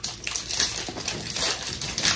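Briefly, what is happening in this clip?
Foil Pokémon booster pack wrapper crinkling and crackling as it is torn open and handled.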